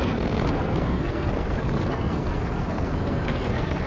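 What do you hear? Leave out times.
Loud, steady wind rush over the microphone of a Honda SP125 motorcycle riding at around 55–60 km/h, with engine and tyre noise blended into it.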